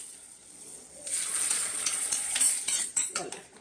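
Hot tempering poured from an iron kadai into a steel pot of curry, sizzling from about a second in. A spatula stirs and clinks against the pot several times.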